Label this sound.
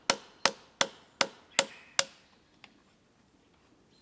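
tool strikes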